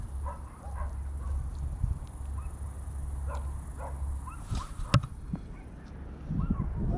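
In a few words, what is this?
animal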